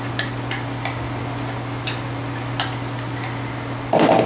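A few faint, light clicks of a mug and bowl while melted butter is poured, then about four seconds in a short, louder scrape of a spatula scraping the last butter out of the mug.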